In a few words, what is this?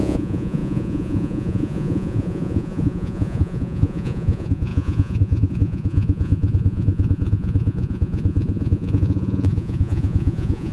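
motorcycle engine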